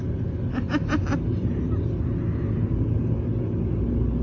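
Steady low rumble of a moving car heard from inside the cabin, road and engine noise. A quick run of four short voice sounds comes about a second in.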